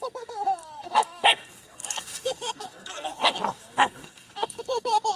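A cavachon puppy's short, playful barks and yips, mixed with a baby's giggles and squeals, in quick succession.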